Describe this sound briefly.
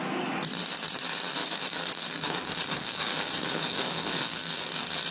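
Electric arc welding on a steel frame.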